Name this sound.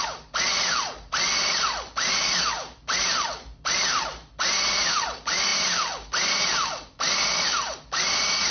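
electric mixer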